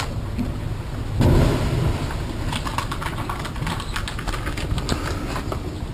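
Small wood fire crackling with irregular sharp pops, over a low rumble that swells about a second in.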